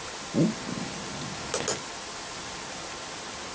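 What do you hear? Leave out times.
Computer mouse button clicking, faint: a couple of single clicks and several quick double clicks while files are picked and dialogs confirmed.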